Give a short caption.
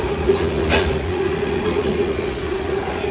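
Freight train of covered hopper cars rolling past: a continuous rumble of wheels on rail with a steady humming tone over it, and a few sharp clicks as wheels cross rail joints.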